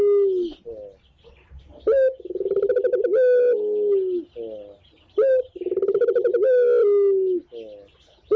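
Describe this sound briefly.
A caged dove, the bird called tekukur in Indonesian, cooing.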